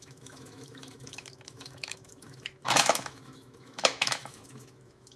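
A thin stream of water forced through a Sawyer Mini squeeze filter runs into a stainless steel sink. A few loud, sharp bursts come in the second half, around three and four seconds in.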